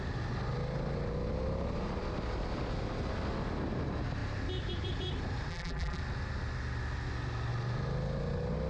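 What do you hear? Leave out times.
BMW F900XR's parallel-twin engine running under load, its pitch rising in about five separate runs of acceleration over a steady rush of road and wind noise.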